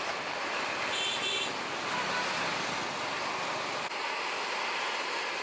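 Street traffic noise: a steady wash of passing vehicles. A short high ringing tone sounds about a second in.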